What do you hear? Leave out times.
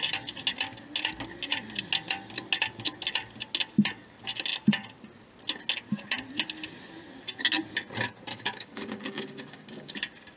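Rapid, irregular metallic clicking and tapping as flex water connectors are handled and fitted onto the threaded fittings at the top of a water heater.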